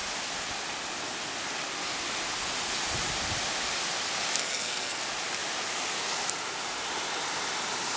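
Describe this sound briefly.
Ocean surf breaking and washing up a sandy beach: a steady rush of whitewater that swells and eases slowly, with a few brief low thumps on the microphone.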